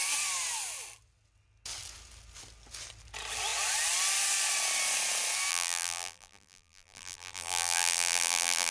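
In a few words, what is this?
chainsaw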